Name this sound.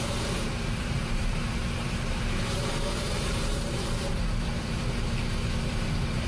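water faucet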